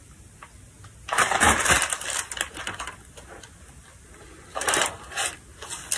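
Paper rustle of a picture book's pages being handled and turned: a short rustle about one and a half seconds in, the loudest sound, and a softer one near the end.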